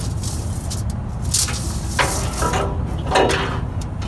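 A few light metallic clinks and taps as a temperature-sensor wire and its metal probe are handled against the steel body of a pellet grill. The loudest, sharpest clink comes about one and a half seconds in, with two more near two and three and a half seconds.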